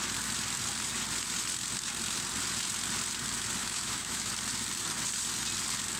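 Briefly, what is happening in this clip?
Ursus C-355 tractor's four-cylinder diesel engine running steadily under load, driving a Čalopek RM150 rotary mulcher through the PTO. Under the engine is a continuous rushing hiss from the mulcher shredding dry corn stalks.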